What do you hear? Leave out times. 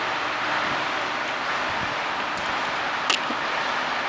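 Steady distant city traffic noise.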